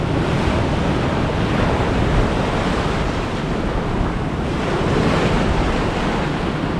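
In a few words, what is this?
ocean waves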